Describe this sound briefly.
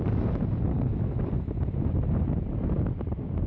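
Strong wind buffeting the microphone in gusts, a heavy low rumble that rises and falls, over the wash of storm surf breaking on the beach.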